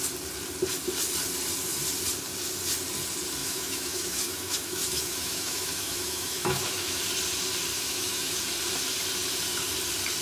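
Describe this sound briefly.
Minced meat sizzling as it fries in a ceramic-coated frying pan, stirred with a spatula that scrapes and taps the pan now and then.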